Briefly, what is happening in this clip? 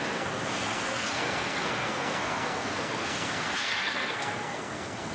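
Steady ice-rink noise of a high school hockey game, with spectators' chatter.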